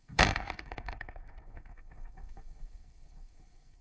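A loud bang about half a second in as a tennis ball strikes the chain-link court fence close by, followed by rapid metallic rattling of the fence that dies away over about two seconds.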